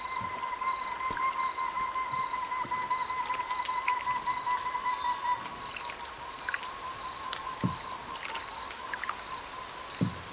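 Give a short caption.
Rainforest insect chorus.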